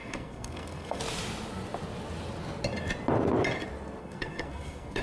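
Batter poured into a hot wok and stirred with a wooden spatula: knocks and scraping of the spatula against the wok, with a soft hiss as the batter goes in and the loudest scrape about three seconds in.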